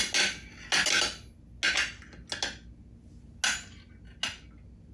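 Metal forks clinking against a white ceramic serving plate as they are set down around its edge: a series of about eight sharp clinks, each with a short ring.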